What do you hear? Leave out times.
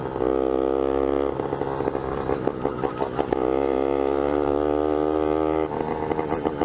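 An 80cc two-stroke motorized-bicycle engine with a snapped exhaust.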